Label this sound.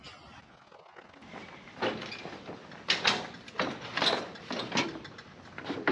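equipment handling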